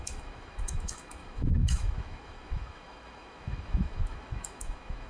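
Computer keyboard keys clicking as code is typed, in short irregular runs of keystrokes, with a dull low thump at about two seconds.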